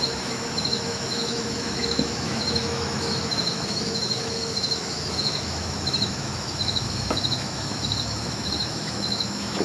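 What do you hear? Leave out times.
Outdoor insect chorus.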